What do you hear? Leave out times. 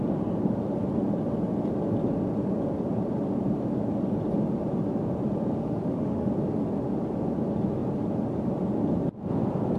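Steady car road noise heard inside the cabin: engine and tyres on a wet highway.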